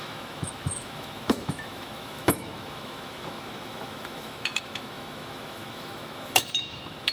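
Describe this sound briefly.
Soft-faced mallet striking against a bearing to knock it out of a magnetic particle brake's stator: about a dozen irregularly spaced blows, some with a short metallic clink.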